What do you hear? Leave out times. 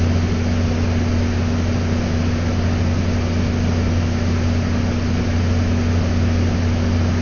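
Steady low hum under a constant hiss, unchanging throughout, with no distinct events.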